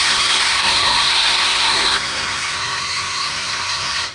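Small handheld electric screwdriver whirring steadily as it backs screws out of the robot's limb casing. It drops to a quieter whir about two seconds in, stops briefly near the end, then starts again.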